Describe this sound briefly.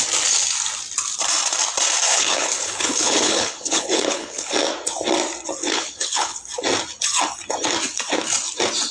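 Crushed ice being bitten and chewed close to the microphone: a rapid run of crisp crunches.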